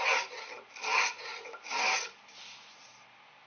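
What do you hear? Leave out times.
A hand edge tool shaving a wooden baseball bat blank, of a wood the maker takes for mulberry.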